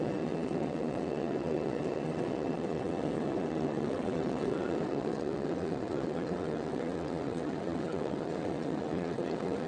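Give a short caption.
Jet airliner cabin noise heard from a window seat while the plane climbs after takeoff: the steady, even rush of the engines and airflow.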